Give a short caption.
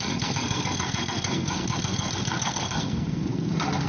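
Hydraulic breaker on a Kobelco excavator hammering rapidly into the road pavement, with the excavator's diesel engine running underneath.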